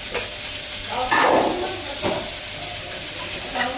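Metal spatula clinking and scraping against a small steel cup and the pan as a ground spice paste is scraped into hot oil, over light sizzling. A few short clinks, the loudest about a second in.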